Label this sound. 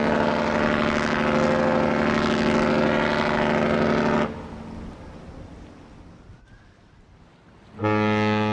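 ship horn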